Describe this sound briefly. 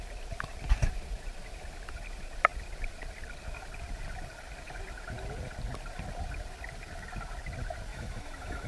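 Flowing river water heard underwater.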